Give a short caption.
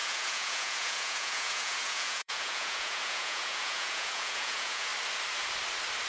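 Waterfall.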